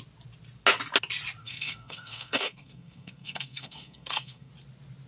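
Metal rulers and a square handled and set down on a worktable, making a few light clacks, the loudest about two and a half seconds in, along with card stock being handled and rustled. A faint low hum runs underneath.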